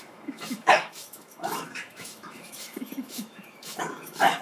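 French Bulldog puppy barking in play, about five sharp barks, the loudest about half a second in and near the end.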